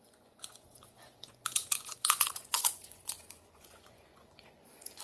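Tortilla chips from a box of nachos being bitten and chewed, a run of sharp crunches about one and a half to three seconds in, with fainter chewing crunches around them.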